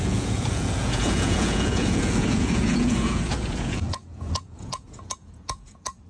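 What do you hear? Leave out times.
Hands rubbing fresh leaves hard over a sandstone slab, a loud, steady scraping rustle.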